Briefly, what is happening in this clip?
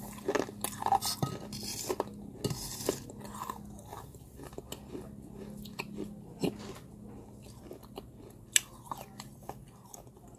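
Biting and chewing of unglazed fired terracotta pottery coated in wet clay paste: a string of sharp crunches and clicks.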